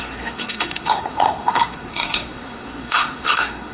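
Metal screw lid being unscrewed and taken off a glass mason jar: a run of light scrapes and clicks, with one sharp click about three seconds in.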